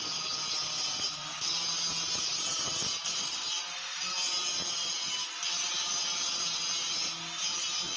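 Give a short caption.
Angle grinder cutting into steel square tubing, running steadily under load with several brief dips as the disc eases off the metal.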